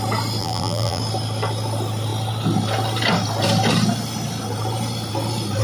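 JCB 3DX backhoe loader's diesel engine running steadily with a low hum while the backhoe arm works a bucket of soil over a tractor trailer, with a few sharp clunks and rattles about halfway through.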